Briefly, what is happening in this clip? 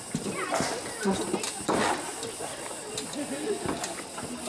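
Indistinct voices of adults and children talking and calling out, with a few sharp knocks.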